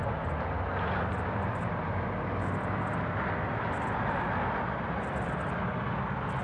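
Loud, steady rumbling noise with a hiss over it, and brief faint high rattles recurring every second or so.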